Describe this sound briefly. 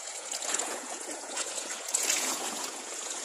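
Small sea waves splashing and washing in.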